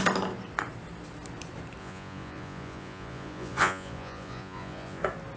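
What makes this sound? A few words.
soda can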